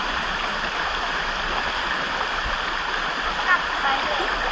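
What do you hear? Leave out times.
Steady rush of a shallow river flowing past.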